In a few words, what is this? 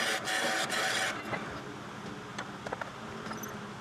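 wood lathe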